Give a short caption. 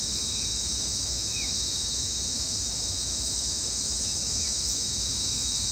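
Steady shrill drone of insects.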